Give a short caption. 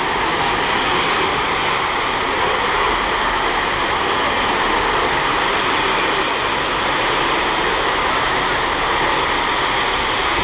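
A large burning gas leak: a jet of burning gas making a loud, steady rushing noise, like a jet engine.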